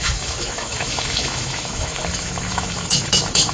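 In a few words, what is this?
clicks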